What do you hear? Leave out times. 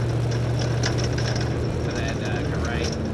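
Race car engine heard from inside the cabin, pulling away through the gears.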